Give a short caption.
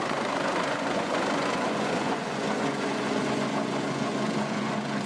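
Agusta A109 Power twin-turbine helicopter lifting off and climbing away.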